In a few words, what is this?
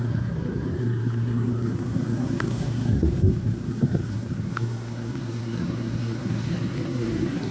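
engine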